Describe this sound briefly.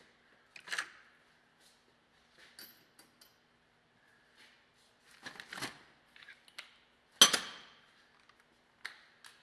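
Scattered metal clinks and knocks of tools and parts being handled.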